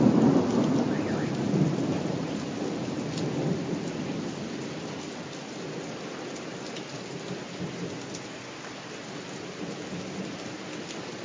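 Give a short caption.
Thunder over steady rain.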